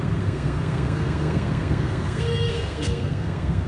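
Steady low rumble of distant traffic, with a brief faint higher tone about two and a half seconds in.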